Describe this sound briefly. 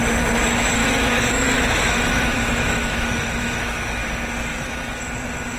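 Homemade 550-size quadcopter with 8x5 propellers in flight, its propellers giving a steady hum.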